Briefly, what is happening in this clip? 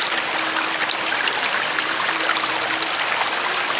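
Babbling stream water, running and splashing steadily.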